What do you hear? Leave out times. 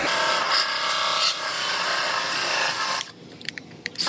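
Finger belt sander running steadily against sheet-metal flanges, sanding the panel edge down to bare steel to prepare it for spot welding.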